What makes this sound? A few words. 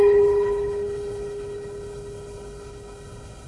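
bell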